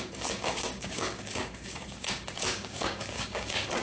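A deck of tarot cards being shuffled by hand: a run of quick, irregular card clicks.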